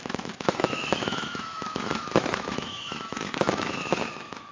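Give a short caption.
Daytime fireworks barrage firing salute shells.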